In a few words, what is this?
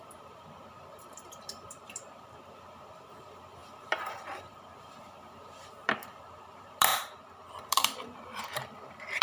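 pots and utensils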